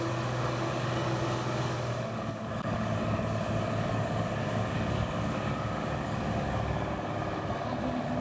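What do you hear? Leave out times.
Big tractor diesel engine, from a blue Ford pulling tractor, running loud at a steady pitch.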